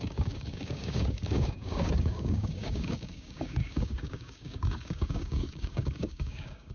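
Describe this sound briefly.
Uneven rustling, scraping and thumps as a person wrapped in a heavy blanket shifts about in a van's front seat, with fabric rubbing close to the microphone.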